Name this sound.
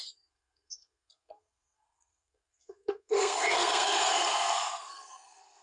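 power tool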